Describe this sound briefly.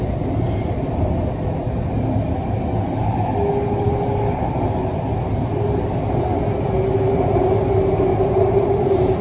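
Canada Line SkyTrain car running through a tunnel, heard from inside the car.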